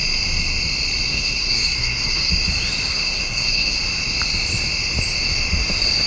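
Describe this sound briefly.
Steady evening chorus of crickets and other insects, a continuous high trilling in two pitch bands.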